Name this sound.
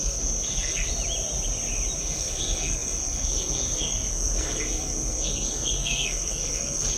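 insects and birds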